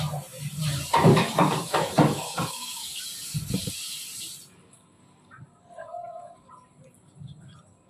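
A steady rushing hiss like running water that cuts off suddenly a little past halfway, with a brief voice-like sound over it early on. After that only faint small sounds remain.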